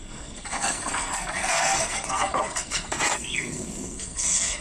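Dry kindling in a clay stove rustling and crackling as a fire is lit, with a louder rush about two seconds in and a run of sharp crackles just before three seconds.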